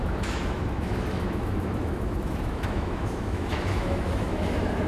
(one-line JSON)
{"title": "Sint-Annatunnel, Antwerpen, Belgium - Rolling out of the city", "date": "2018-05-12 17:02:00", "description": "Fieldrecording by Laura Loaspio\nzoom H4n\nDocumentaire one-take fieldrecording doorheen de voetgangerstunnel van Antwerpen:\nvan rechteroever (de stad) naar linkeroever (buiten de stad) van Antwerpen. Opgenomen op een warme dag in April waardoor er heel veel fietsende toeristen richting de stad trokken. Interessant aan deze plaats zijn de oer oude houten roltrappen die nog net klinken zoals vroeger omdat ze niet worden beïnvloed door geluiden van buitenaf en anderzijds de specifieke akoestiek van deze tunnel.", "latitude": "51.22", "longitude": "4.39", "altitude": "2", "timezone": "Europe/Brussels"}